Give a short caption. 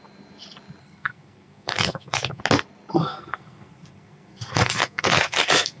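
A metallised anti-static plastic bag crinkling and crackling as it is handled, in several short bursts of sharp crackles.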